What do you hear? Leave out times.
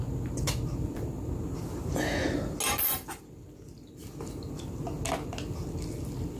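Close-up eating sounds: chewing a soft wrap with small mouth clicks over a faint steady room hum.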